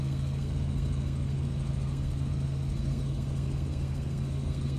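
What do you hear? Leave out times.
Helicopter engine and rotors running steadily: a loud, even drone with a faint high whine above it.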